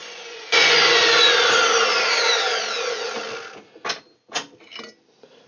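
Chop saw running, then biting into the diesel heater's finned aluminium heat exchanger about a second in: a loud metal-cutting screech for about three seconds, its pitch sliding down as the blade slows, then fading out. A few short knocks follow.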